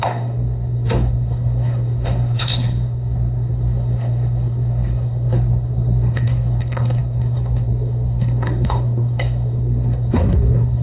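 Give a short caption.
Kitchen handling sounds.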